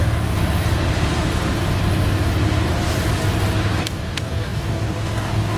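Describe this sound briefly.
Motor vehicle running steadily.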